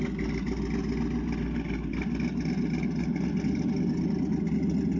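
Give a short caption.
LS-swapped Dodge Ram's GM LS V8, fitted with a new TSP Stage 4 camshaft, idling steadily just after a cold start.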